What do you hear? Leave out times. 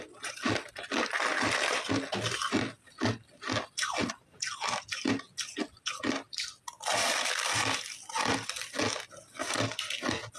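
Crushed white ice being bitten and chewed.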